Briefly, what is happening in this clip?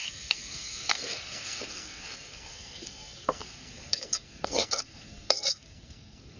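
Leafy greens sizzling in a large metal wok while a metal spatula stirs and scrapes them, with frequent short clicks of the spatula on the pan.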